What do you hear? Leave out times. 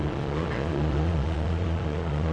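Skid steer loader's engine running steadily while it pushes wet manure and bedding with its bucket, with a steady whine that comes and goes.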